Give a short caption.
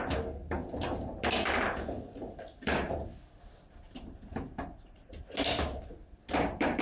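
Table football in play: the hard ball struck by the plastic player figures and banging off the table walls, with the steel rods knocking against their stops, in an irregular string of sharp knocks and thunks with short pauses between rallies.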